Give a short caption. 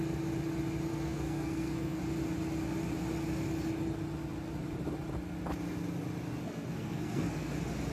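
Rear-mounted Cummins ISBe 185 six-cylinder diesel of a Materfer BU1115LE city bus, heard from inside the passenger cabin while the bus drives.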